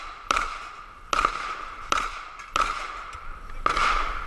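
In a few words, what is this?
pistol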